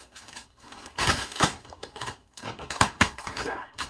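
Vinyl wrap film crackling and crinkling as it is pulled and stretched by hand over a car bumper, in a series of short rustling bursts, the strongest a little over a second in and around three seconds in.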